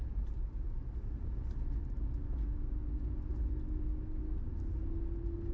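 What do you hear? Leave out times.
Mercury Mountaineer SUV driving, heard from inside the cabin as a steady low rumble of engine and road noise.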